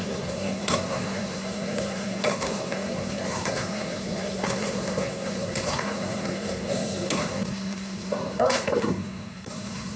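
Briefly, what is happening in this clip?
Chicken masala sizzling in a kadai while a steel spoon stirs it.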